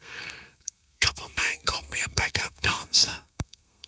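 A man whispering rap lyrics right into a studio microphone, ASMR-style. A breathy hiss comes first, then about two seconds of quick whispered words with lip and mouth clicks, and one sharp click near the end.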